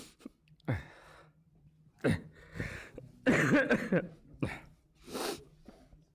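A man weeping: a string of separate sniffs, gasping sobs and cough-like catches in the throat, with a louder choked, voiced sob about three and a half seconds in.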